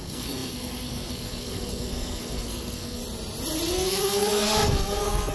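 DJI Spark quadcopter's four propellers spinning with a steady hum while it rests on a palm, then a rising whine as the motors spin up and it lifts off the hand, settling into a steady, higher hover hum. A short thump comes about four and a half seconds in.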